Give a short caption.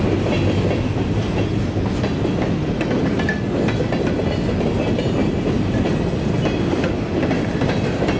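Freight train cars rolling past close by: steady wheel-on-rail rumble and clickety-clack of the trucks over the rail joints.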